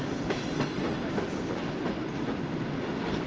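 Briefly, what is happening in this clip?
Passenger train running along the track, heard from an open carriage window: a steady rumble of wheels on rails with scattered sharp clicks at the rail joints.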